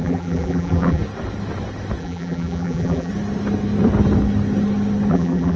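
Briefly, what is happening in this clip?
Ferry's engines running with a steady low hum, under wind rushing over the microphone.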